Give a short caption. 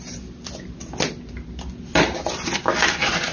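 Paper banknotes rustling and a clear plastic binder pouch crinkling as the cash is handled and put into it, with scattered light clicks and taps.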